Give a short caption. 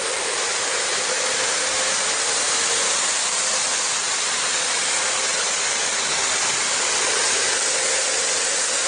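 Electric model train running on plastic-roadbed track: a steady whirring rumble with a faint hum.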